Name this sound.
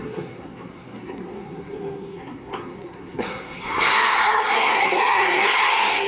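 children's choir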